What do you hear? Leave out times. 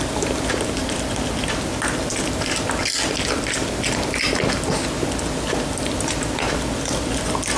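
A dog eating, chewing small pieces of food with irregular sharp bites, over a faint steady hum.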